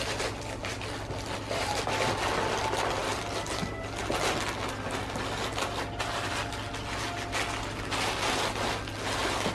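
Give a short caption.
Tissue paper crinkling and rustling, with items scraping in a cardboard box as it is packed by hand, coming and going in irregular spells over a low steady hum.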